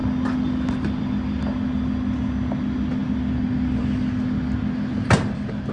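Steady low hum of aircraft jet engines, with scattered faint clicks and one sharper knock about five seconds in.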